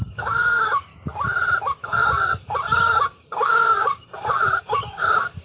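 White-breasted waterhen (ruak-ruak) giving its harsh, repeated croaking calls, about one and a half a second; they turn shorter and weaker near the end.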